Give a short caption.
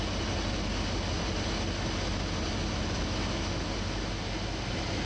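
Steady running noise inside the cab of a 060-DA (LDE 2100) diesel-electric locomotive under way, its Sulzer diesel engine and wheels on the rails.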